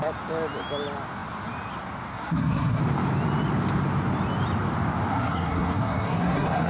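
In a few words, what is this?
bald eagle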